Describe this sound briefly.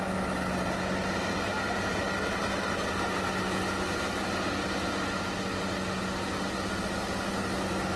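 Heavy tractor-truck engine running steadily under load while hauling up a long, steep grade, with a constant low hum.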